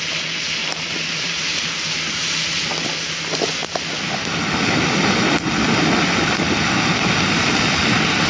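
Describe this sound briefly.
Chickpeas in broth boiling hard in a cast-iron skillet over a wood fire: a steady bubbling hiss with a few sharp crackles from the burning wood.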